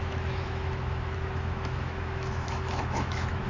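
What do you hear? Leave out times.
Catfish skin being pulled off the flesh by hand, heard as a few faint scrapes and clicks over a steady low background hum.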